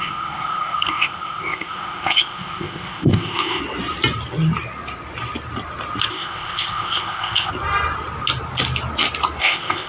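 Close-miked eating sounds: fingers squishing and scraping rice on a steel plate, a raw leafy green being folded around it, and chewing, as scattered small clicks and crackles. A single dull thump comes about a third of the way in.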